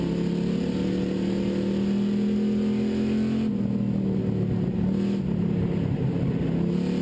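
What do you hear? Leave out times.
Super Street race car's engine heard from inside its cockpit, running at a steady low pitch.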